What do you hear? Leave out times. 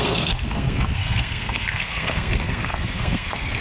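Horse-drawn wooden rig loaded with hay rattling, creaking and clanking as it is pulled along, with irregular knocks.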